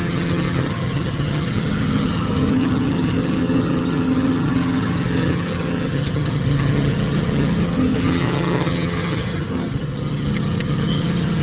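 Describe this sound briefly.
Off-road buggy's small engine running while driven, its pitch rising and falling again and again as the throttle is opened and eased off.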